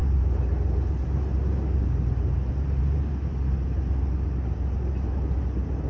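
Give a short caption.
Ford Raptor pickup driving a rough off-road trail: a steady, deep engine and drivetrain rumble that swells and eases with the throttle.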